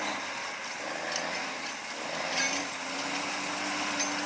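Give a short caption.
Diesel engines of a loaded Kenworth T800 log truck and the 545C skidder pushing it, working hard up a short steep grade. The engine note grows steadily louder as they approach and shifts pitch a few times.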